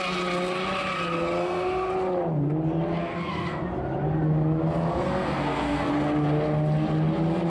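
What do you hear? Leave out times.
A car drifting in circles: its engine revs up and down over and over as the tyres squeal through each slide.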